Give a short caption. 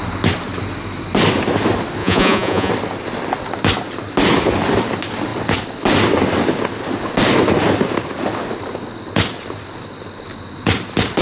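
Piromax Firewall, a 35-shot, 30 mm fan-shaped consumer firework cake, firing.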